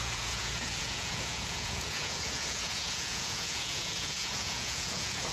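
Rice noodles stir-frying in a large metal wok: a steady sizzle, with the spatula scraping and tossing the noodles several times.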